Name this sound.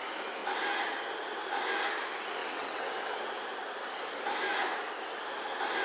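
RC truck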